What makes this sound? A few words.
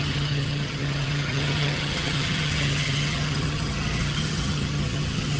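lawn mower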